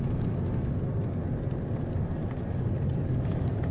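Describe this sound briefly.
Rolls-Royce Phantom VI V8 limousine driving, heard from inside the cabin.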